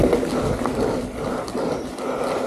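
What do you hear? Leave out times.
Mountain bike rolling fast down a dirt singletrack: knobby tyres on packed dirt and the bike rattling over bumps.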